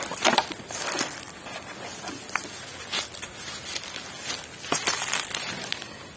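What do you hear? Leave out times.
Dry fallen leaves crackling and rustling as a plastic jar is handled and set down on the leaf litter.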